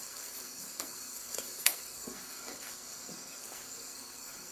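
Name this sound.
room tone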